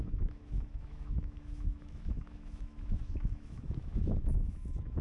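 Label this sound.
wind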